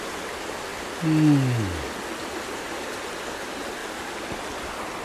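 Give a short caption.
Steady rush of a rocky stream flowing over rocks.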